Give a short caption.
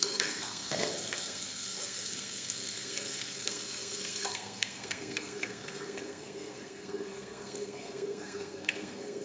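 Water running from a bathroom sink tap into the basin, with hands under the stream.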